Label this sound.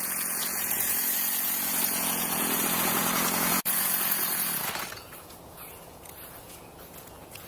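string trimmer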